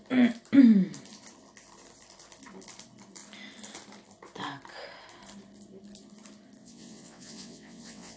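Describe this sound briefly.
Thin plastic wrapping film on a small perfume box crackling and clicking as it is slowly peeled open by hand.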